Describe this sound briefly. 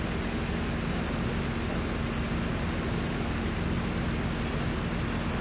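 Heavy vehicle engine running steadily at idle: a constant hum with a thin high whine above it.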